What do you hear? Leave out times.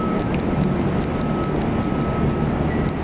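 Steady rumbling hum of a large railway station hall, with many short, sharp clicks of footsteps on the hard tiled floor.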